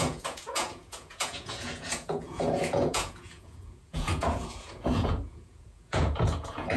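Adjustable pliers gripping and turning a metal shower head fitting to tighten it: irregular clicks and knocks of tool on metal, with a short pause about five seconds in and a sharper knock near the end.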